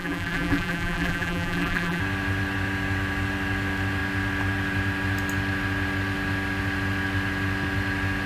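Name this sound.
hum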